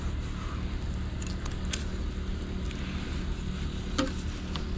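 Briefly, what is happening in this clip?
Fillet knife slicing and scraping through a speckled trout on a plastic table, in scattered soft clicks and short scrapes, over a steady low motor hum.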